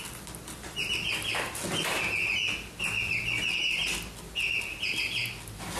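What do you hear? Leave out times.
Dwarf rabbit biting and chewing a raw carrot: irregular bursts of crisp crunching and clicking, with short pauses between them.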